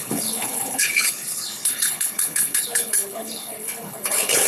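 Wooden stick stirring boiling sugar syrup in a metal pot and knocking against the pot's side in a quick run of about eight sharp taps. A louder scrape comes near the end.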